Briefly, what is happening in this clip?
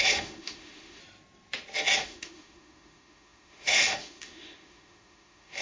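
Hand-pushed wood-carving gouge paring shavings off the top of a wooden block to smooth it level.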